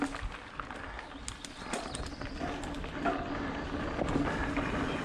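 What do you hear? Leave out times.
Mountain bike rolling fast down a leaf-covered dirt singletrack.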